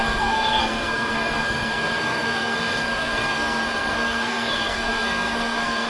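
Steady hiss with two constant thin hum tones, over which a short held whistle sounds in the first second and two faint high, falling bird chirps come, one under a second in and one near five seconds.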